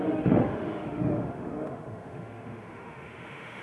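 Low rolling rumble of distant explosions at a burning ammunition depot, with a sharper boom under half a second in that dies away over the next few seconds, then a fresh swell of rumbling near the end.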